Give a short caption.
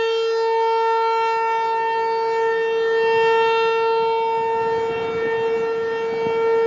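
Federal Signal 508 outdoor warning siren sounding the steady alert signal: one unwavering tone whose loudness slowly swells and fades as the rotating head turns toward and away.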